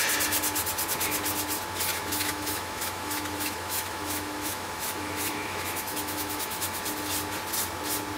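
Toilet paper scrubbed briskly back and forth over a small etched copper circuit board, several quick rubbing strokes a second, most vigorous in the first second. This is the toner mask being wiped off after etching.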